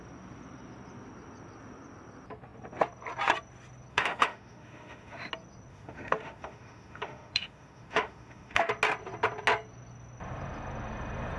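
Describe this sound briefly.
Insects chirring steadily in one high tone.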